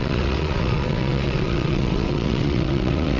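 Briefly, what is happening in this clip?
Four-stroke single-cylinder dirt bike engine running continuously under way, its revs rising and falling with the throttle, heard close up from the bike itself.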